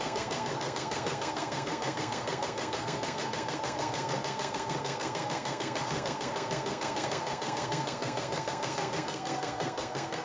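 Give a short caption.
CNY E960 embroidery machine stitching a design in its hoop: a rapid, steady needle clatter over a motor whine whose pitch shifts slightly a few times.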